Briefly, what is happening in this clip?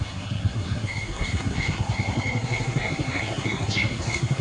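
A steady low motor rumble runs throughout.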